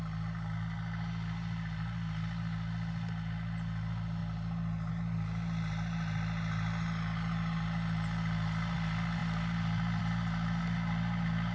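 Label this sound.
tractor engine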